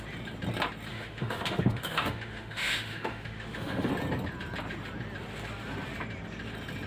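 Hand tools and metal engine parts clinking and knocking at irregular intervals during assembly of a Suzuki Satria F motorcycle engine, over a steady low hum.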